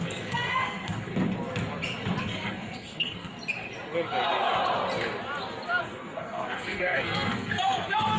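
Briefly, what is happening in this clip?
A basketball dribbled on a hardwood gym floor, its bounces echoing in the hall over the voices of spectators and players.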